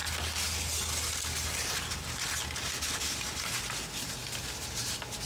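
Construction paper rustling and sliding as a paper strip is slipped behind a sheet on a table, with scattered small clicks and crinkles from the paper and fingers.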